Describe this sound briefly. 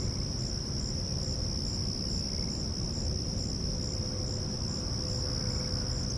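Night chorus of crickets and other insects: a steady, high-pitched trilling that never stops.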